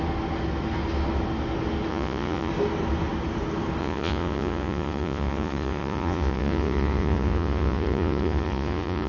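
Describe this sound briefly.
SMRT C151 metro train running at a steady speed, heard from inside the passenger car: a constant rumble of wheels on the track with a steady hum.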